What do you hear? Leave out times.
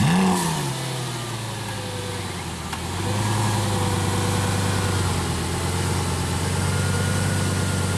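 Lamborghini Gallardo Spyder's V10 running at low speed with a steady drone.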